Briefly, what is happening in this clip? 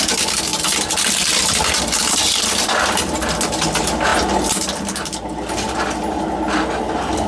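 Twin-shaft industrial shredder's rotating cutter discs crunching and cracking through plastic printer casings and an HP Scanjet 8200-series flatbed scanner, a dense run of snaps and clinks over the steady drone of the machine.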